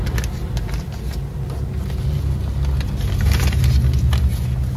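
Newspaper wrapping and a folded banana leaf crinkling and rustling in irregular crackles as a food parcel is unwrapped by hand, over a steady low rumble.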